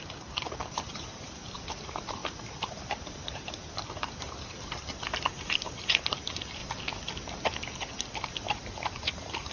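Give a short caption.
Dog eating seaweed, dried pollack and beef soup from a bowl: quiet, uneven wet chewing and lapping, with many small sharp clicks and smacks.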